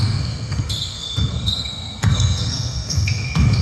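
Basketball play on a court: sneakers squeaking over and over on the floor, many short high squeals, mixed with irregular low thuds of the ball bouncing and players' feet landing.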